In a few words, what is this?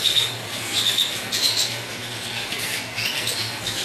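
canary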